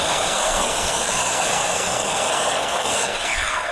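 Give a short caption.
Compound miter saw cutting through a 2x10 board: the motor's high whine runs steady under the noise of the blade in the wood.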